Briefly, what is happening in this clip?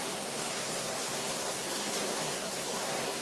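Heavy rain falling steadily, with runoff pouring from the corner of a fabric shade sail and splashing down.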